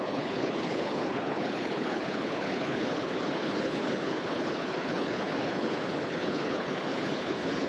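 Fast, heavy river current rushing over a rocky riffle and ledge: a loud, steady hiss of moving water.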